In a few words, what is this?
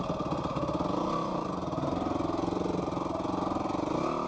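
dirt bike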